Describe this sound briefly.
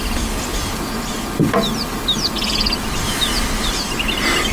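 Wild birds chirping in the bush: a quick run of short, high, falling chirps.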